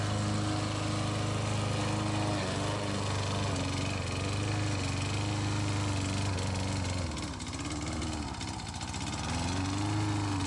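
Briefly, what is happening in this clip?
Engine of a homemade radio-controlled lawn mower running while it mows long grass on a slope.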